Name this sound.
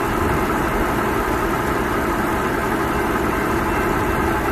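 diesel locomotive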